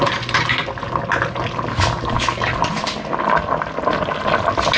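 Crab, vegetables and coconut milk simmering in a stainless steel pot, a steady bubbling crackle, with a few light clicks of a spatula against the pot.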